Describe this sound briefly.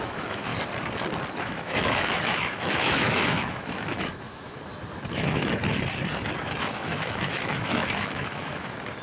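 Wind rushing over the microphone together with the running noise of a moving passenger train, heard from an open coach door or window.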